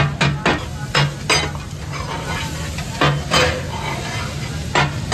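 Metal spatulas striking and scraping fish on a large tawa griddle, the katakat chopping: quick clanging strokes about four a second for the first second, then a few scattered strikes in pairs. A steady sizzle of frying runs underneath.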